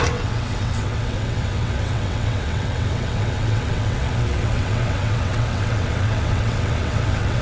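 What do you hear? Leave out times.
Steady low electric hum of a household appliance or fan.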